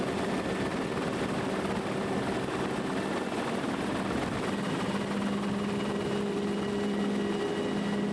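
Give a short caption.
Loud, steady engine noise from the chasing helicopter and the speedboats running at speed, holding several even tones.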